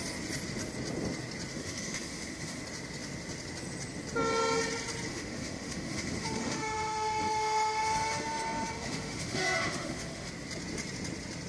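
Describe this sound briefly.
Indian passenger trains running side by side, with steady rolling noise and wheel clatter. A train horn sounds over it in four blasts.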